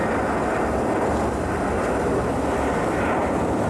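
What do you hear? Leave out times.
Airbus A330 twin-engine jetliner climbing out after takeoff, its engines giving a steady loud roar. Over the roar is a faint high whine that sinks slowly in pitch.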